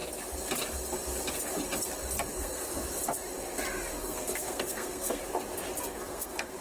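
Metal spatula scraping and tapping against a metal kadhai as a thick mixture of ground coconut, milk and sugar is stirred. Many short scrapes and clicks sound over a steady hiss and low rumble.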